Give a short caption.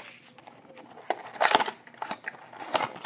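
Foil baseball card packs crinkling and rustling as they are handled and stacked, in irregular sharp crackles with two short pauses.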